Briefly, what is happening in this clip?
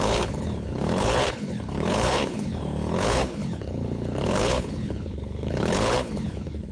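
A heavily modified racing motorcycle built around a Honda VFR750 V4 engine, standing with its rear wheel raised.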